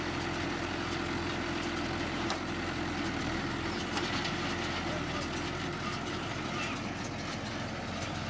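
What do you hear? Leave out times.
Mahindra Yuvo 575 tractor's four-cylinder diesel engine running steadily while driving an Aambal straw baler through the PTO; the baler's chains and sprockets clatter.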